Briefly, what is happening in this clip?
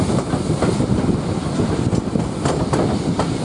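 Carriages of a steam-hauled train running along the line, heard from an open carriage window: a steady rumble of wheels on the rails with many quick clicks from the track.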